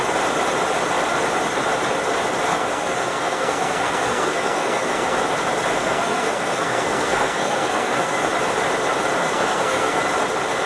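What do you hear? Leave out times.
TU4 narrow-gauge diesel locomotive idling at a standstill: a steady engine drone with a faint steady high whine.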